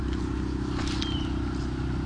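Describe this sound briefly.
A steady low hum like a running engine or machine.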